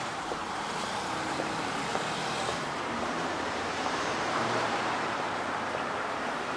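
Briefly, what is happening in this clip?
Road traffic passing in a city street.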